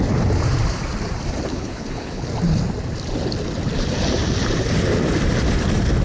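Wind buffeting the microphone over waves washing and splashing against the jetty rocks.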